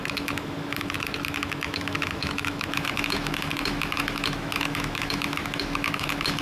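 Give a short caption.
Continuous typing on a KBDfans Margo mechanical keyboard with Gateron G Pro V2 switches, dye-sub PBT keycaps and a silicone-pad-mounted anodised case. Dense, quick keystroke clacks run on with a few brief pauses.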